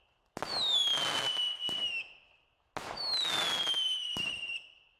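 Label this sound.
firework barrage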